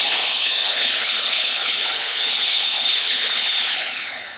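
Electric hand mixer running with a steady high whine, then switched off near the end, the whine falling as the motor spins down.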